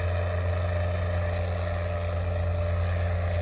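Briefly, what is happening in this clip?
Guimbal Cabri G2 light helicopter hovering low and manoeuvring to land, its main rotor and four-cylinder piston engine running steadily as a continuous low rotor beat with rushing rotor-wash noise.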